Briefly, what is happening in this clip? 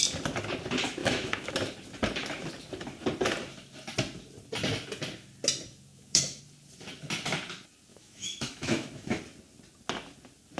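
Hands working the plastic lower fairing of a 2001 Yamaha R1 free: irregular clicks, taps and scraping of plastic panel and fasteners.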